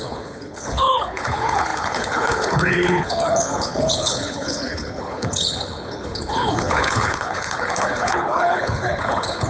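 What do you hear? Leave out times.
A basketball dribbled and bouncing on a gym's hardwood court during play, sharp knocks that echo through the large hall, with voices of players and spectators.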